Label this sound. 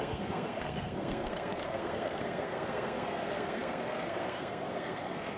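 blowtorch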